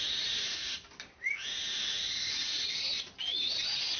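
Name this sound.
bird of prey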